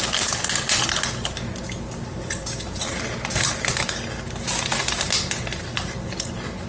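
Plastic Cheetos snack bag crinkling as it is handled, in scattered short bursts of crackling.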